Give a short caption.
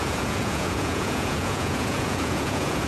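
Heavy rain falling steadily on a tin roof: a dense, even rush of noise that neither builds nor lets up.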